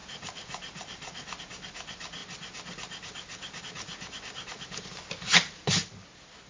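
Palomino Blackwing Volumes 42 graphite pencil scribbling zigzag strokes on lined notebook paper: a faint, even scratching at about five strokes a second. Two brief louder sounds follow near the end.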